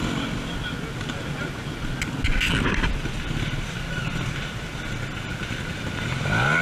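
Trials motorcycle engine running low in the background, broken by two sharp knocks about half a second apart midway through. Near the end the engine revs up, its pitch climbing.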